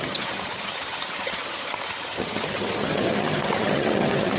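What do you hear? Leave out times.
A person blowing long breaths into a smouldering campfire of damp twigs to coax it back into flame, heard as two drawn-out whooshes, with scattered small crackles and ticks.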